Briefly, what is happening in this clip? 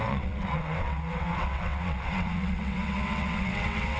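Rally car engine driven hard on a tarmac stage, heard from a camera mounted on the car. The revs climb and drop repeatedly with gear changes and lifts for the bends, over a constant rumble and hiss.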